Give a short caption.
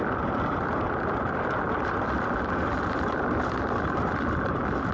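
Steady rushing rumble of a DN ice boat sailing at speed: steel runners running over the ice, with wind on the microphone.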